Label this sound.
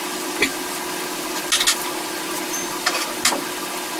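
spatula on wok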